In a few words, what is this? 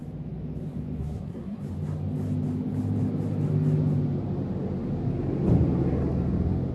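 vehicle engine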